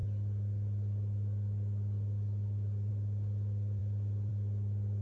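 Airliner engine drone: a loud, steady, deep hum with a fainter overtone, holding one pitch throughout.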